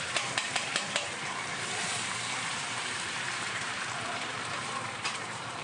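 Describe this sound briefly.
Egg sizzling on a hot flat-top griddle, a steady frying hiss.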